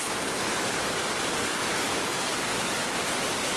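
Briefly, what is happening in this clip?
Rushing water of a snow-fed mountain stream over rocks.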